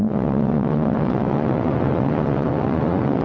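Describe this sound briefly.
Radical race car at speed, heard from on board: its engine runs hard under heavy wind and road rush.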